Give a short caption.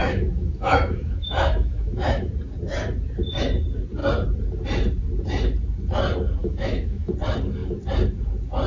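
A man breathing hard and rhythmically while doing push-ups.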